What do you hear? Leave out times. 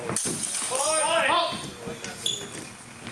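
Training longswords clashing in a sparring bout: several sharp strikes with a brief high metallic ring.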